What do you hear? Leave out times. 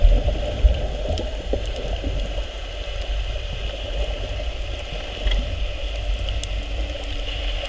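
Muffled underwater sound picked up by a camera in a waterproof housing: a steady low rumble and water wash.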